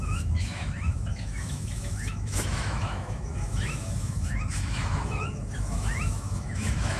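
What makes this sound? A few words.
dirt rubbing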